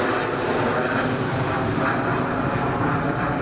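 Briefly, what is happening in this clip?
Boeing 737 freighter climbing out after takeoff, its twin jet engines at climb power: loud, steady jet engine noise.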